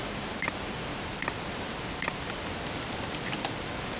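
Three sharp computer-keyboard key clicks, evenly spaced about a second apart, as a terminal command is typed.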